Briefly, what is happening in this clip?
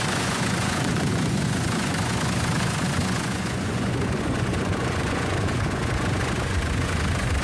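Helicopter engine and rotor noise, a steady, dense drone with no breaks.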